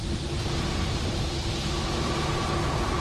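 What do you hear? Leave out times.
John Deere 7720 Titan II combine, with its turbocharged six-cylinder diesel, running under load while its unloading auger empties shelled corn into a gravity wagon.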